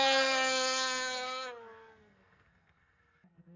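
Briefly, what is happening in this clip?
Snowmobile engine revving hard in repeated throttle bursts as the sled pulls wheelies. About seven bursts each rise sharply in pitch and fall away.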